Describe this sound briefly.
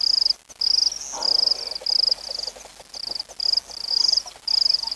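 Insect chirping steadily: a high, even chirp repeated in a regular rhythm, alternating between two close pitches. A few faint, short calls sound now and then beneath it.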